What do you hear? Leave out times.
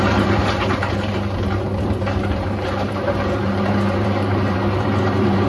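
Beko WDR7543121S washer-dryer in its wash phase: the drum motor hums steadily while the soapy load and water slosh around inside the turning drum.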